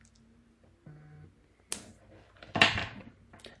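A single sharp click about two seconds in as a headphone plug is pushed into a splitter cable's jack, in an otherwise quiet small room. A short low hum comes just before it and a brief vocal sound after it.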